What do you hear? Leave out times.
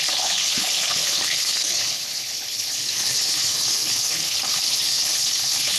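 Fish pieces frying in hot oil in a steel wok over a wood fire.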